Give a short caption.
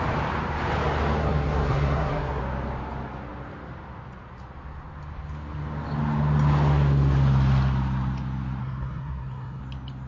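Road vehicles driving past one after another, the sound swelling and fading several times.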